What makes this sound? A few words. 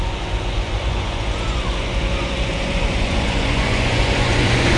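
tractor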